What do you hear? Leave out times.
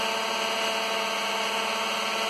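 Plunge router running steadily, a constant whine over even cutting noise, as its bit routs a concave flute along a wooden baluster held in a router jig.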